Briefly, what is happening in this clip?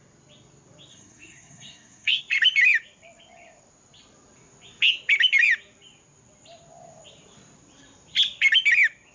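Red-whiskered bulbul singing.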